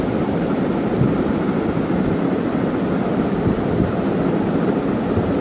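Steady, even background hiss with no distinct strokes or clicks, like room noise from a fan or air conditioner.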